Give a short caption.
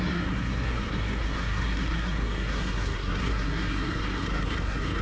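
Honda CRF300 Rally's single-cylinder engine running steadily under way, its pitch rising and dipping slightly with the throttle.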